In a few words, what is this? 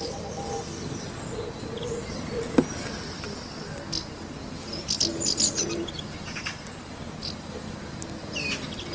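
songbird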